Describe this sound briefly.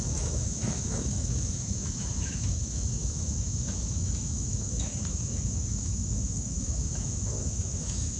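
Steady, high-pitched insect chorus of late-summer crickets and similar insects, with a low rumble underneath.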